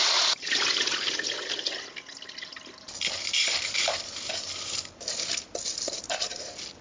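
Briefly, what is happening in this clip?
Tap water running and splashing into a stainless steel bowl of rice being washed, the rice swished through the water.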